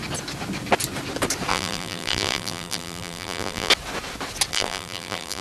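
Soft rustling of clothes with a few short, sharp clicks and knocks of plastic clothes hangers as pants on hangers are handled.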